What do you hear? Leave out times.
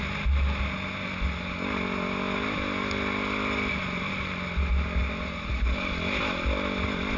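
Dirt bike engine revving up and down as it is ridden hard along a rough trail, with repeated low rumbling thumps from wind and bumps on the microphone.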